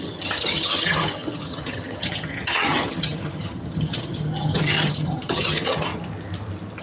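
Metal spoon stirring a thick chicken curry in a clay pot, scraping and clinking against the pot's sides in uneven strokes as the tempering is mixed in; the sharpest clink comes about two and a half seconds in.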